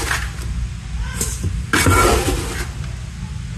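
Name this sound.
sugar scoop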